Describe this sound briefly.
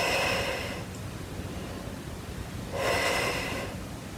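A woman's paced breathing during a Pilates abdominal exercise.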